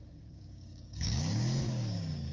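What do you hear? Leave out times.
A 1989 Dodge Ram D250's 5.9 L 360 V8, breathing through stock manifolds into true dual exhausts with first-generation Dodge Viper mufflers, is revved up and let fall back several times.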